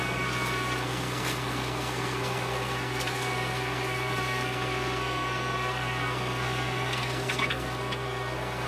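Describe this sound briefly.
Summit TX25 compact tractor engine running steadily under load as it pulls a ditching box through the soil, with a few short knocks.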